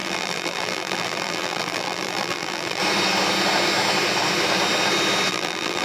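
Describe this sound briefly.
Electric stand mixer running steadily, its beaters whirling through sponge-cake batter with a steady motor whine.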